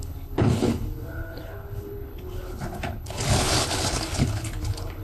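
Kitchen handling noises: a sharp knock about half a second in, then a short rustling hiss of a second or so.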